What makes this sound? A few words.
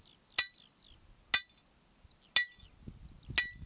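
hammer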